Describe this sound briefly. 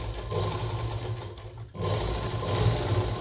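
Sewing machine stitching cloth in two runs.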